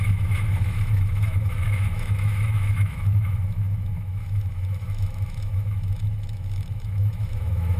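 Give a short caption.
Car engine and road noise heard from inside the cabin while driving at speed: a steady low drone.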